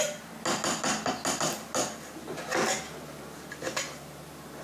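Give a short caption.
Metal spoon clinking against a mug and a chocolate powder tin as powder is scooped and tipped in.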